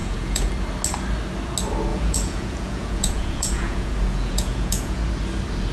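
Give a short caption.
Computer mouse clicking: about a dozen short, sharp clicks at irregular spacing, over a faint steady low hum.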